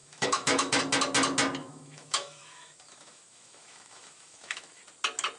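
Hammer tapping metal on the cast-iron manifolds of a 1959 GMC engine, working to break the seized intake manifold free of the exhaust manifold. A quick run of about eight taps that ring with a low tone, then a single tap, then a few more near the end.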